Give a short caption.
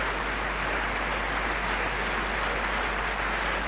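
Large concert-hall audience applauding, dense and steady throughout.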